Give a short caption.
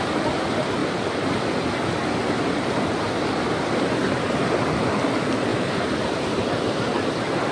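Whitewater of a fast, rocky mountain stream rushing steadily over boulders.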